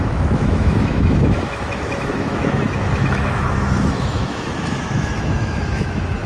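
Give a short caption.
City street traffic: engine rumble and tyre noise from cars and a double-decker bus passing close, rising and falling as vehicles go by, with voices of passersby.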